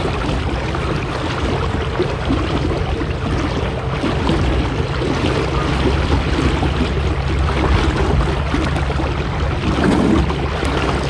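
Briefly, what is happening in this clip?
Water washing and lapping along the hull of a small boat moving slowly under an electric outboard, over a steady low hum.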